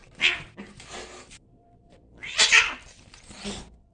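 Two cats fighting, yowling and hissing in short harsh bursts, the loudest a little past halfway.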